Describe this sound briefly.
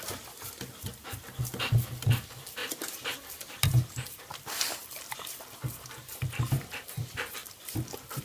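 Dogs licking and gnawing at blocks of ice frozen with dog biscuit and mixed vegetables: a rapid, uneven run of licks, crunches and teeth clicking on ice.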